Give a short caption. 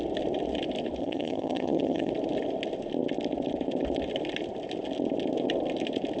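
Underwater noise picked up by a hydrophone: the repetitive noises found just below the surface, here intense.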